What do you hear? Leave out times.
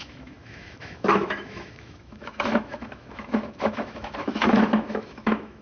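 Sticks of split dry cypress kindling knocking and clattering as they are laid by hand into a wood stove's firebox: irregular knocks of wood on wood and on the stove's metal, about eight clear ones.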